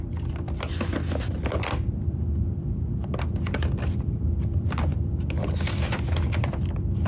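Paper rustling and crinkling in irregular bursts as a folded paper manual is lifted from a cardboard box and unfolded, with a sharp crackle about one and a half seconds in.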